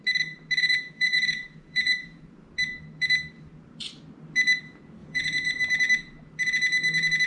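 Nokta Makro Pulsedive underwater metal detector with its larger coil beeping as it picks up a brooch at the edge of the coil. It gives a string of short, high-pitched beeps at uneven intervals, turning into rapid, nearly continuous beeping in the last few seconds.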